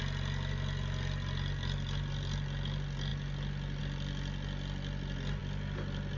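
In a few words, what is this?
bulldozer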